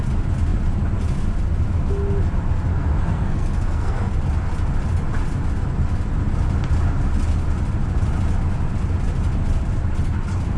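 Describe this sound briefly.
AVG Stadtbahn light-rail train running steadily at speed on open track, heard from the driver's cab: a continuous low rumble of wheels on rails and running gear.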